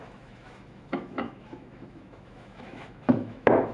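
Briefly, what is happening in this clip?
A hand knocking on a wooden workpiece on a wooden bench. There are two light knocks.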